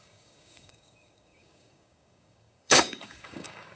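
A single sharp, loud report from a .45-caliber AirForce Texan big-bore air rifle firing about three seconds in, followed by a short ringing tail.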